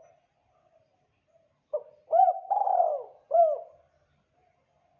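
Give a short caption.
Spotted dove cooing.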